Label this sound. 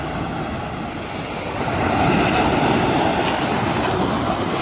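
ocean waves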